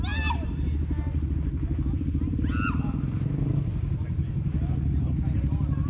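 An engine idling with a steady, pulsing low rumble. Two brief snatches of voices rise above it, about half a second and two and a half seconds in.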